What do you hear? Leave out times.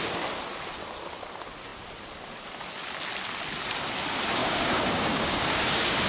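Storm surf.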